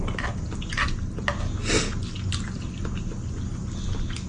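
Wet eating sounds: ramen noodles being slurped and chewed in short bursts, with a few small clicks.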